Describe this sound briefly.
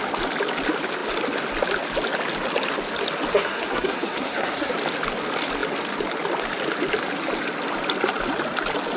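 Steady running water of a tiny creek flowing through a grassy meadow.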